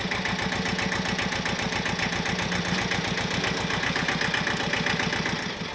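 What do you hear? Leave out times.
Hinomoto compact tractor's diesel engine running steadily just after a hard cold start, with an even, rapid firing beat.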